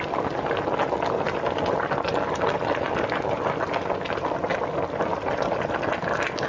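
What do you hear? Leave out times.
A large aluminium pot of watercress boil-up with meat and vegetables at a rolling boil.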